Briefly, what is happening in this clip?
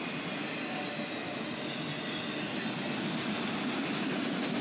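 Freight train of autorack cars rolling past at close range: steel wheels rumbling and clattering on the rails, swelling louder and easing off several times as the cars go by.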